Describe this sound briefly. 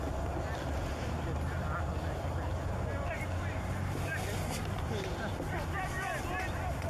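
Wind buffeting the microphone with a steady low rumble, under scattered distant shouts and calls from rugby players and spectators.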